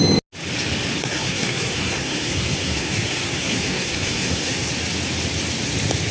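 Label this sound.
rain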